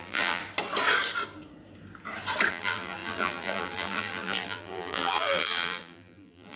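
A metal ladle stirring thick mashed lentils in a metal pressure cooker pan. It scrapes and clinks against the pan's sides and bottom, with a few sharper knocks and a short pause near the end.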